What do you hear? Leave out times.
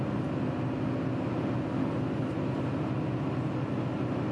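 Steady running noise heard inside a diesel passenger train's carriage at speed: a constant low engine drone under the rush of wheels on the rails.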